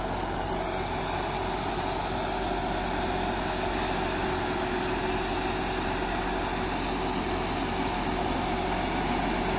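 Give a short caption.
John Deere 5075E tractor's 2900 cc common-rail diesel engine running steadily under load, driving a PTO rotary tiller that mulches banana stalks while the tractor creeps forward.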